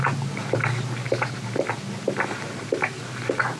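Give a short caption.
Newborn Bull Pei puppies suckling at their mother's teats.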